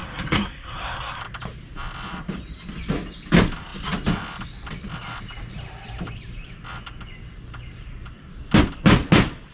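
A few scattered sharp knocks and taps, then three loud strikes in quick succession near the end.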